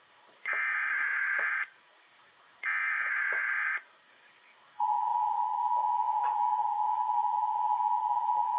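Emergency Alert System tones from a speaker. Two harsh, buzzing SAME data bursts of about a second each, a second apart, then the steady two-tone attention signal, which starts about halfway through and holds for about five seconds, announcing a National Weather Service warning.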